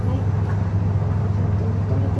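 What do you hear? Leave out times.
A cat chewing treats off the floor.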